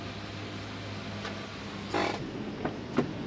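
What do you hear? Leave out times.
A car door being opened over steady outdoor background noise.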